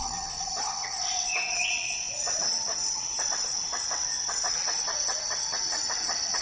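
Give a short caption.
Tropical forest ambience: a steady high-pitched drone of insects.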